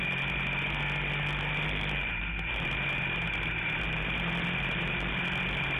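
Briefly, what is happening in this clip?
Sportsman dirt-track race car's engine running hard under racing load, heard from inside the cockpit. The engine note shifts up and down and dips briefly a few times, with a steady high whine over it.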